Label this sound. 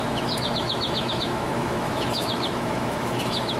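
bird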